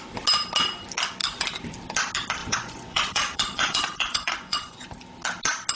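A spoon clinking and scraping against glass in quick, irregular taps, a few a second, as a mayonnaise and diced-vegetable (macédoine) mixture is mixed and spooned into a glass verrine. The taps briefly ring.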